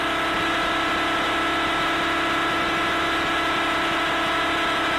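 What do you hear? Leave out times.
Two-stroke glow engine of a Hirobo Sceadu EVO .30 radio-controlled helicopter running loud and close at a steady, unchanging speed, heard through a camera mounted on the helicopter.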